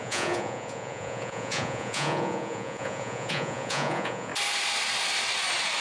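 Several sharp strikes of a hammer on a punch, marking a hole in the mower's metal frame, then a corded electric drill starts about three-quarters of the way through and runs steadily, drilling into the frame.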